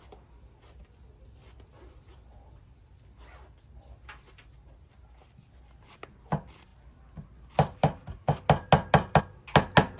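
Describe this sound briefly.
Kitchen knife chopping garlic on a round wooden chopping board: a few single knocks spread out.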